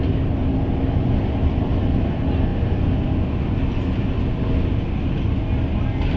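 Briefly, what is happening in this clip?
Steady rumble of an MTR metro train running at speed, heard from inside the carriage: wheels on rail under a constant motor hum.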